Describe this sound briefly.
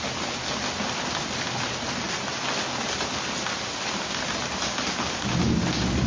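Heavy rain falling steadily.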